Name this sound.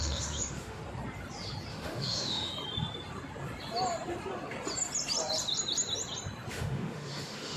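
bird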